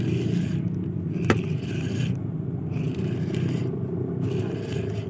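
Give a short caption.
Spinning fishing reel being cranked to retrieve a lure.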